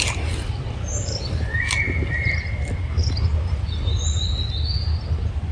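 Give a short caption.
Outdoor ambience.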